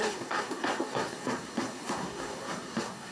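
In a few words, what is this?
spoon in bowl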